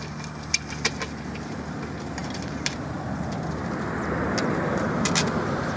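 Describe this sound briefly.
Road traffic: two vehicles pass one after the other, each swelling and fading.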